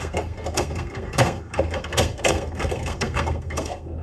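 Irregular plastic clicks and taps from gloved hands working at parts inside the open rear of an HP LaserJet M607 printer, over a faint low steady hum.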